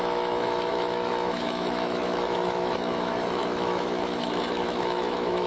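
Loudspeaker driven hard by an amplified 60 Hz sine wave under a dish of cornstarch fluid, giving a loud, steady buzzing hum rich in overtones.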